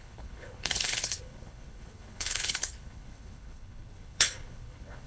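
A torque wrench's ratchet clicking in two short runs as it is swung back on a cylinder head bolt of a 12-valve VR6 engine, then one sharp single click about four seconds in.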